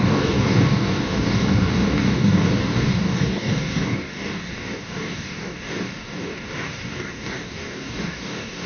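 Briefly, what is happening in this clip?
Probe in its plastic calibration vessel being swirled by hand to stir the fluoride calibration solution while the electrode reading stabilises.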